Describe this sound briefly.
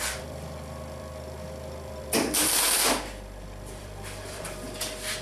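MIG welder tack-welding steel chain rings.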